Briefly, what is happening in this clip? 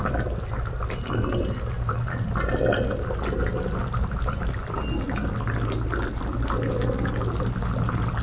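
Tomato-sauce chicken stew bubbling at a simmer in a pan: a steady stream of small wet pops and crackles over a steady low hum.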